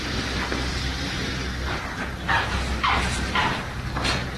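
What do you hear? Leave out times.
A man's faint, slow breathing.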